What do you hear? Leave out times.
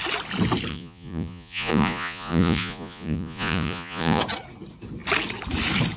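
Small rowboat being rowed with oars.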